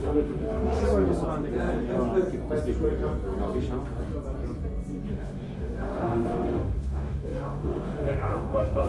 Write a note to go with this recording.
schindler's heuriger, lederergasse 15, 4020 linz